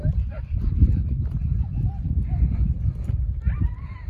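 Low rumbling noise on the microphone, with a few faint, short voice-like calls above it.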